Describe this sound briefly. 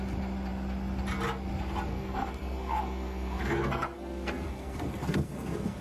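A John Deere backhoe loader's diesel engine runs steadily while its bucket pushes over a broken concrete slab, with scraping and clattering of concrete.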